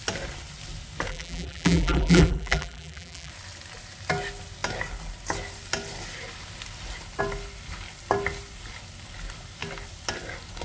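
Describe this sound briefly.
Whole shell-on shrimp and chopped onion sizzling in a nonstick pan while a wooden spatula stirs and turns them, with frequent knocks and scrapes of the spatula against the pan.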